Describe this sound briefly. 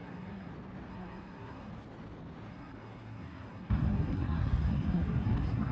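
Road traffic noise.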